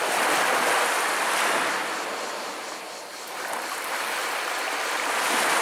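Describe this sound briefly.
Small Mediterranean waves breaking and washing up a pebble beach, the sea rolling over the pebbles. Four swells of surf come and go.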